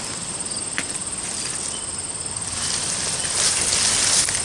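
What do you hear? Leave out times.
A steady, high insect trill runs throughout, under soft rustling of soil, mulch and potato vines as potatoes are dug out by hand.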